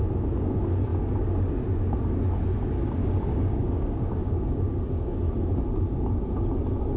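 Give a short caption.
Steady, loud wind rumble on a handlebar-mounted action camera's microphone, mixed with the rolling and vibration of a bicycle on a paved path.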